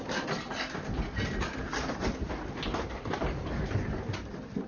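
Shelves, furniture and loose objects rattling and clattering over a low rumble as a strong earthquake shakes the room, with many short knocks all through.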